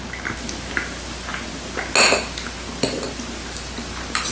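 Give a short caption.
Forks clinking and scraping on ceramic plates, with quiet chewing, as two people eat durian: scattered light clicks.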